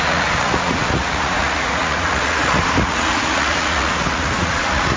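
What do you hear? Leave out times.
Electric tram running on its rails, a steady rumble with a faint whine over it.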